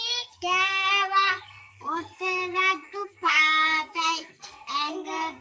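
A young boy singing unaccompanied: a string of held notes broken by short pauses for breath.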